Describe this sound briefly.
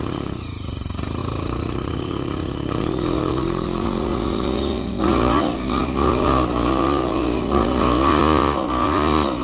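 Honda CRF 240 trail bike's single-cylinder four-stroke engine under load, heard close from the rider's seat.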